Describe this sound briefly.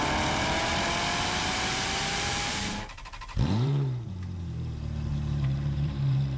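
Corvette ZR1's supercharged V8 accelerating hard.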